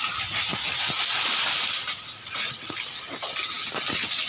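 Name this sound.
footsteps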